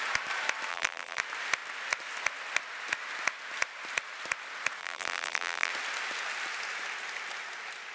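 A large theatre audience applauding, with single sharp claps standing out close by. The applause dies away near the end.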